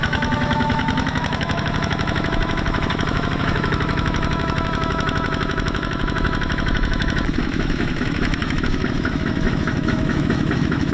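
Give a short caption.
Single-cylinder diesel engine of a two-wheel walking tractor running under load, with a fast knocking beat as it pulls a loaded trailer through the field.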